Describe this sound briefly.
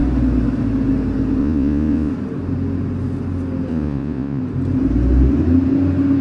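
Wheel loader's diesel engine running under load, its pitch rising and falling as the machine drives into a straw bedding pack and lifts a fork load, with a couple of brief clanks along the way.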